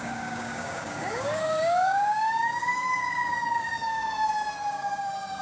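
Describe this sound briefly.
Fire truck siren winding up slowly to a high wail and coasting back down.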